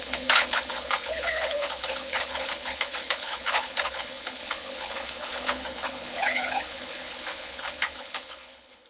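Sliced onions and green chillies sizzling in oil in an iron kadai, with a metal spatula clicking and scraping against the pan; the loudest knock comes about half a second in. A short wavering call sounds twice in the background, about one and a half and six and a half seconds in, and everything fades out just before the end.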